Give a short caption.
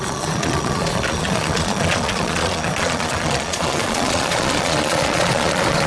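Motorised LEGO high-speed passenger train running on plastic track: a steady rattle with quick irregular clicks from the wheels passing over the track joints.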